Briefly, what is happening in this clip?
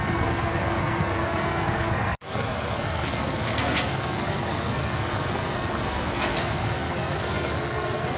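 Heavy diesel engine running steadily.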